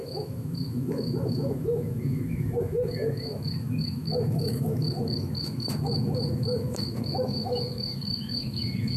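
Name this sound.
cricket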